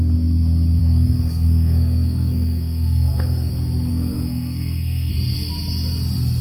klanginstallation in der markthalle der spichernhöfe zur projektpräsenation im september 07 im rahmen von plan 07
project: klang raum garten/ sound in public spaces - in & outdoor nearfield recordings